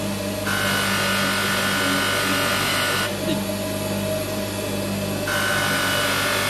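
Motor-driven grinding wheel running with a steady hum, while a steel tube is pressed against it, turned and lifted off. Each contact adds a hissing grind: from about a second in to past three seconds, then again from about five and a half seconds.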